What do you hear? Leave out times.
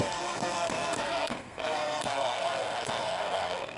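Cordless drill driving screws into a wooden fence post.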